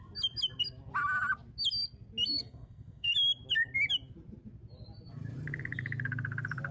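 Caged Bornean white-rumped shama (murai batu borneo) singing: a quick run of varied short chirps and whistles, then a long buzzing trill held on one pitch near the end.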